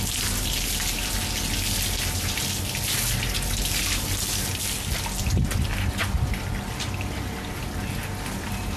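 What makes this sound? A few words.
water spray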